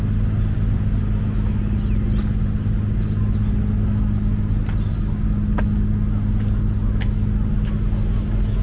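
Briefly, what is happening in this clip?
An engine running steadily with a low, even hum, with a few faint high chirps over it.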